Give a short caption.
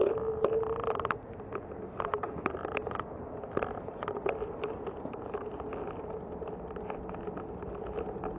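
Bicycle rolling slowly over asphalt, with frequent sharp clicks and rattles from the bike and its camera mount over a steady hum.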